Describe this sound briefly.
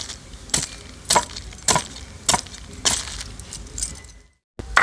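A broad-bladed chopping knife hacks through raw jackfruit into a wooden board.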